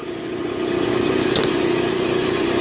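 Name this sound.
MIG welder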